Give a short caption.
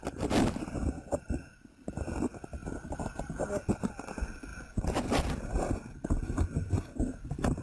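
Irregular knocks, clicks and scrapes close to the microphone of a camera lying on the ground beside a balloon payload, over a low rumble, with faint voices of people nearby.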